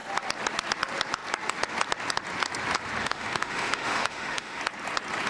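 Crowd applauding, a dense, steady patter of many hands clapping.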